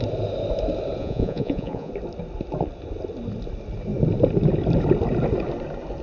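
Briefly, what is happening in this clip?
Scuba breathing heard underwater through a diver's regulator.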